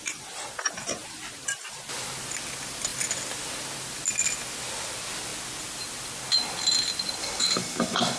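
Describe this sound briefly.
Small metal parts of a Honda CX500 carburetor set clicking and clinking as slides, springs and covers are handled and fitted: scattered sharp clicks and taps.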